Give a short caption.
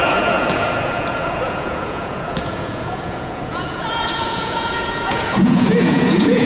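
Live basketball game sound in a large, nearly empty hall: players and benches calling out, a basketball being dribbled and sneakers squeaking on the hardwood, all echoing in the hall.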